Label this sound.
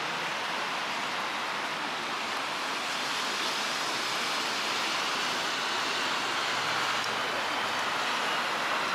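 road traffic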